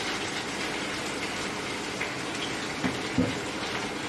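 Tempering of dried red chillies, crushed garlic and curry leaves sizzling steadily in hot oil in a pan, with a single knock about three and a half seconds in.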